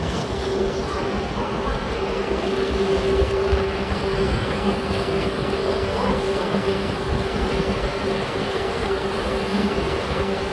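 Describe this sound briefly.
A tugboat's engine running steadily underway, a continuous drone with a steady low hum, mixed with wind and water rush.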